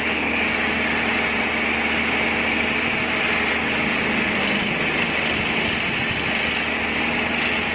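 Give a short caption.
John Deere 4520's six-cylinder turbocharged diesel running just after starting.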